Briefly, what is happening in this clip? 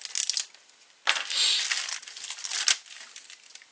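Clear plastic kit bag crinkling as a plastic parts sprue is slid out of it, in bursts.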